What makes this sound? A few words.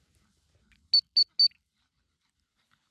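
dog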